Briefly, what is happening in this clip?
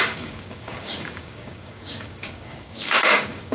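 Irregular handling noises on a child's bicycle: scattered clicks, taps and plastic crinkling as a piece of plastic is fitted to the frame beside the wheel.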